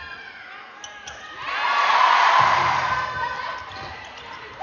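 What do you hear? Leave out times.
Indoor netball match sound: shoes squeaking and feet and ball thudding on a wooden sprung court, with players' calls echoing in the hall.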